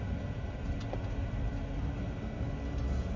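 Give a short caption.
Steady low rumble of a vehicle driving slowly on a dirt road, heard from inside the cab: engine and tyres on dirt and gravel.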